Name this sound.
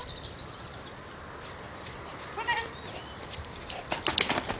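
dog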